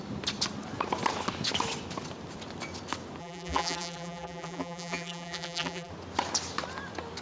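Tennis ball struck by a racket, sharp cracks every few seconds, the loudest about three and a half seconds in, with lighter taps of ball bounces and footwork on the hard court between.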